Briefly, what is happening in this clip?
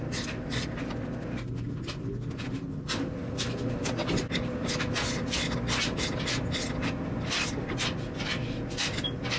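Small hex drivers and metal shock parts clicking and clattering as the shocks are unbolted from a Losi 8ight nitro RC buggy. A steady low hum runs underneath.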